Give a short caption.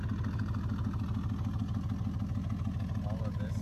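LS7 7.0-litre V8 in a 1967 Corvette idling steadily with an even, low rumble.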